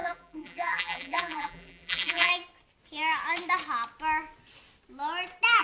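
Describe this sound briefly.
A young child's high-pitched voice chattering in short bursts with pauses, the words unclear, with a couple of light knocks early on as he handles plastic toys.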